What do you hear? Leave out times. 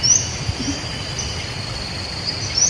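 Steady high-pitched insect drone.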